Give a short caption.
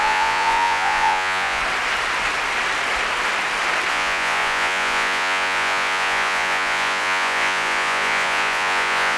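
Large audience applauding steadily, with a few brief calls rising above the clapping now and then.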